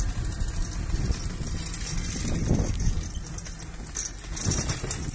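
Low, uneven rumble of handling and movement noise from a handheld camera carried along a road, with scattered faint clicks and two soft thumps.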